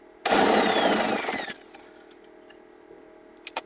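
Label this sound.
power tool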